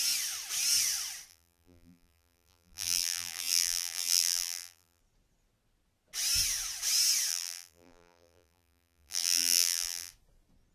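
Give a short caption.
Electric fishing reel's motor winding in line in short bursts.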